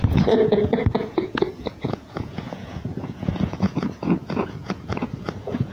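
A rapid, irregular series of soft clicks and taps, several a second, over a faint rustle.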